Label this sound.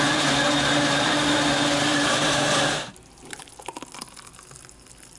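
blender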